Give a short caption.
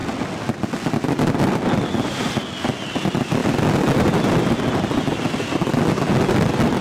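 Mascletà: a dense, continuous barrage of salute shells and firecrackers, countless bangs merging into one very loud rattle.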